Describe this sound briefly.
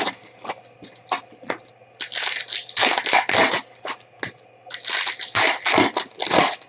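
Foil Bowman Chrome trading card packs being torn open and crinkled, with the cards inside handled and flicked through.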